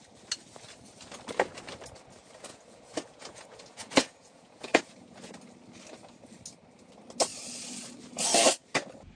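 Metal sawhorse brackets and short pieces of treated lumber knocking and clinking on a wooden table top as they are handled and fitted together, a sharp knock about every second, then a louder rasping noise for about a second and a half near the end.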